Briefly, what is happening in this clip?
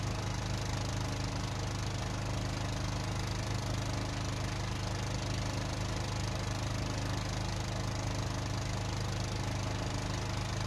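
Van-mounted drain jetter's engine running steadily, driving the high-pressure pump while the jetting hose is fed into a blocked drain.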